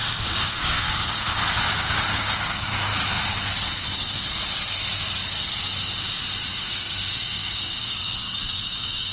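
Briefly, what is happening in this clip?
Resonant cicada (Tibicen resonans) calling without a break: a loud, high buzz that throbs in quick pulses.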